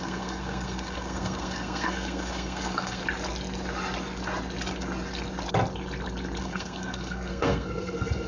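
Onion-and-tomato stew base simmering and bubbling in a saucepan while it is stirred with a wooden spoon. Near the end a tempered-glass lid is set down on the pot with one sharp clink, the loudest sound.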